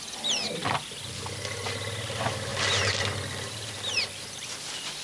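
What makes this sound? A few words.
elephant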